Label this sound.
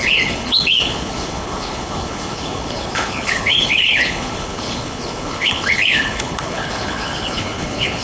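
bulbul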